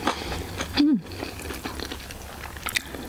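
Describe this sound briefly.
Close-miked chewing and wet mouth sounds of eating soft chicken curry and rice, irregular and continuous, broken by a few brief silent cuts.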